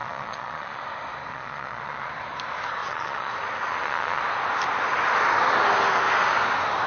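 Road traffic passing: the tyre and engine noise of cars on a multi-lane road, swelling as one goes by about five to six seconds in and then fading.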